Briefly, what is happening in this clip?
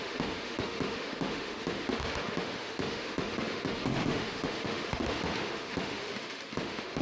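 Fireworks display.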